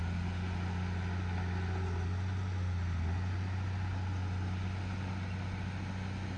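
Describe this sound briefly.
Diesel engine of heavy earthmoving equipment running steadily with a low, even hum that dips briefly a few times.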